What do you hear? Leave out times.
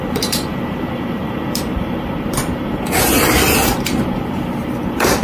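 Snap-off utility knife drawn along a steel ruler, slicing through a small stack of grid-paper diary sheets on a cutting mat.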